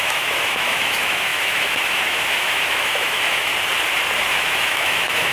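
Steady hissing background noise with a few faint, sharp clicks spread through it, the clearest near the end.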